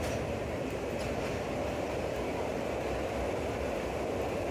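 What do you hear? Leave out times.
Coach of the Ratnachal Superfast Express, heard through an open window while running at speed across a steel truss bridge: a steady rumble and rattle of wheels on rails. A few sharp clicks stand out from it now and then.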